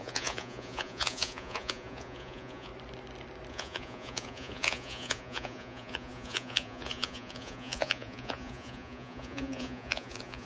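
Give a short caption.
Paper and cardboard packaging being handled and carefully opened by hand: irregular crinkling, small tearing and scattered clicks, with no steady rhythm.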